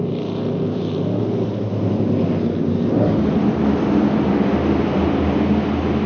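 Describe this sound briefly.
Offshore racing powerboats running at high speed: a loud, deep engine drone of several steady layered tones over the hiss of spray.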